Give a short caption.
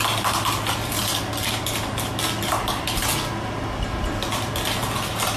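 A spoon stirring and whisking a sauce mixture in a bowl, with quick, irregular clinks against the bowl's side, over a steady low hum.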